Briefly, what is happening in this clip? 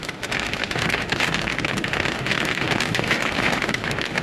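Hail and heavy rain hitting a window pane, heard from inside the room: a dense, continuous pattering of many small impacts on the glass that eases briefly a few times.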